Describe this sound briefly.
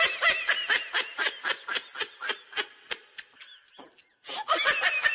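High-pitched laughter in quick ha-ha pulses, in several bouts with short breaks.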